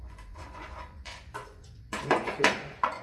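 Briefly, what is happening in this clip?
Light clicks and rattles of a plastic PC case fan being worked free of a computer case and handled.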